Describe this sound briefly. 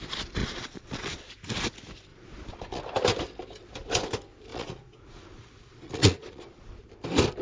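Camp gear being handled: irregular knocks, clinks and rustling, like cookware and utensils being set out and moved about.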